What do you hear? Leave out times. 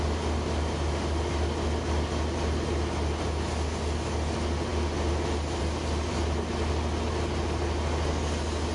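Log band-saw mill machinery running steadily with a loud, constant low hum.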